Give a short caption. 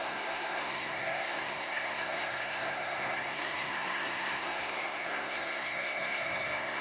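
Revlon hair dryer running steadily: a constant rush of air with a thin, high motor whine.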